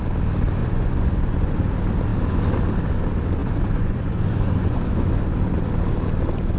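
Harley-Davidson Sportster's V-twin engine running steadily at cruising speed, with steady wind and road noise over it.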